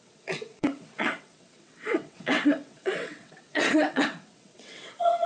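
A young woman coughing several times in short fits, then breaking into a high, drawn-out crying wail near the end.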